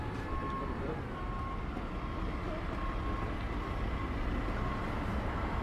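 Refuse collection truck's diesel engine running as it passes close by, over a steady traffic rumble. A short high beep repeats about once a second.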